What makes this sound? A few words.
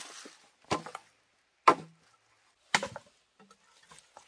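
wood chopping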